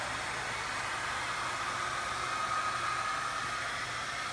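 Remington handheld hair dryer running steadily on medium heat, a constant rush of blown air with a faint steady whine that becomes clearer about halfway through.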